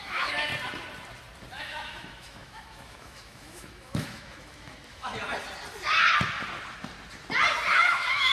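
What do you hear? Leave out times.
Children calling and shouting during a futsal game, with several sharp thuds of the ball being kicked on artificial turf.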